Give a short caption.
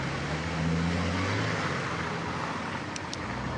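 Four-wheel-drive engines revving up and down again and again while driving through mud and water.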